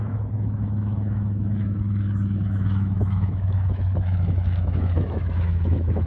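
Grumman TBM Avenger's Wright R-2600 radial engine and propeller running as the plane flies past overhead: a steady low drone that grows louder and drops in pitch in the second half as it passes.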